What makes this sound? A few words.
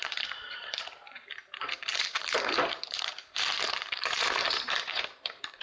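plastic wrapper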